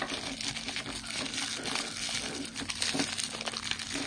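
Clear plastic packaging crinkling and crackling as it is handled and pulled apart by hand, a steady run of small crackles and rustles.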